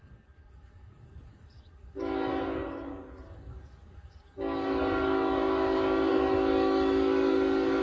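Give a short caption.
Diesel locomotive's multi-note air horn blowing a series of blasts over a low rumble of the approaching train. There is a shorter opening blast.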